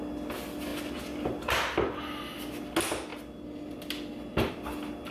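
Sharp clicks and knocks of hard plastic trim as a C8 Corvette center console piece is handled and lined up over its clips and guide pin: four separate knocks, the loudest about three seconds in, over a faint steady hum.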